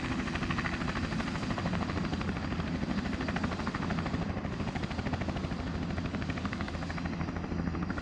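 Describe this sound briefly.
Bell 206L-4 LongRanger helicopter, with its Allison 250-C30P turboshaft, flying in low and landing.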